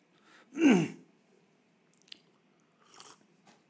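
A man's short vocal sound with a falling pitch about a second in, like a brief 'uh', followed by a few faint mouth clicks and a soft breath during a pause in speaking.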